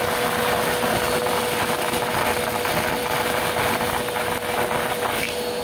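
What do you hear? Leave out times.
Upright vacuum cleaner running with a steady, slightly wavering motor tone while its crevice tool sucks up confetti and glitter from carpet. Scattered sharp clicks and crackles come as the pieces are pulled into the nozzle and up the hose.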